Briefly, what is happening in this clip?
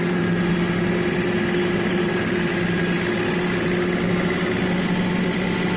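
John Deere 3025E compact tractor's three-cylinder diesel engine running steadily under way, heard close up from the operator's seat.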